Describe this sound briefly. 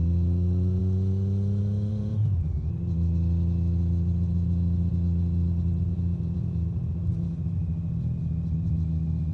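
Exhaust note of a 2017 Triumph Street Triple 765R's three-cylinder engine through an SC Project SC1-R titanium exhaust, under way.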